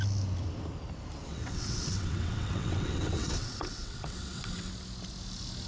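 Outdoor background: a low steady rumble, like a vehicle in the distance, with faint insect chirping. About three and a half seconds in there is a single sharp click with a brief ringing tone.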